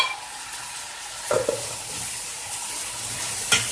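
Diced vegetables sizzling in olive oil in a stainless steel pot, with a few sharp knocks of a wooden spoon as potato cubes are pushed in and stirred.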